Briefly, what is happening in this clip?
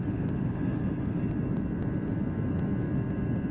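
Airbus A320-200's jet engines spooling up to takeoff power, heard from the cabin over the wing.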